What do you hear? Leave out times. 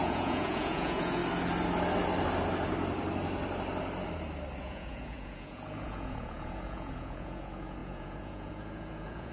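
Heavily loaded diesel truck labouring up a hill, its engine straining under the load.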